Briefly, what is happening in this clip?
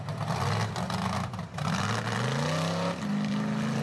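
Chevy mega truck's engine revving hard up and down, over and over, as it spins its huge tyres through mud.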